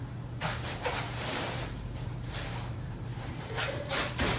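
White foam packing cap being lifted off the top of a boxed subwoofer: foam rubbing and scraping against the carton in bursts, with a sharp knock near the end, over a steady low hum.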